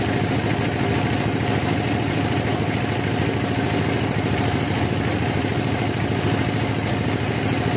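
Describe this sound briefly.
Band sawmill running steadily: a constant machine hum with a steady high tone over it, unchanging throughout.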